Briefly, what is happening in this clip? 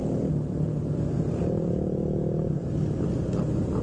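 Motorcycle engine running steadily as the bike rides along in a pack, with other dirt bikes, ATVs and sport bikes around it rising and falling in pitch as they rev.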